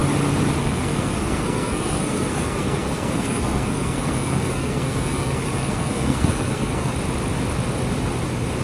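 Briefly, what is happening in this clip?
Suzuki GSX-S1000GT's inline-four engine running under way, with wind and road noise.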